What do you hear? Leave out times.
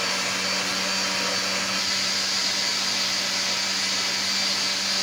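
Electric juicer-blender motor running at a steady speed, blending mango chunks with milk and sugar: an even whirring hiss over a constant low hum.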